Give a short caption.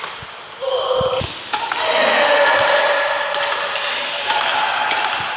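Badminton wall volley.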